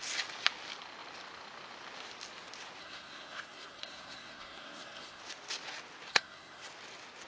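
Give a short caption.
Hook-and-loop straps of a Mueller wrist brace being pulled through their loops and pressed down.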